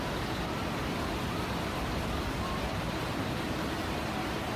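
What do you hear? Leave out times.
Orion roller coaster's lift hill running as a train climbs: a steady low hum with a faint steady tone.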